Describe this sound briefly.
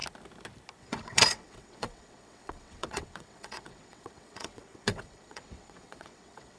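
Scattered sharp clicks and small knocks of gear being handled close to the microphone.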